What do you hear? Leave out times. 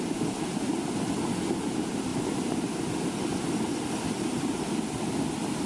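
Muddy floodwater rushing fast across a road, flowing like a river: a steady, unbroken rush of water noise.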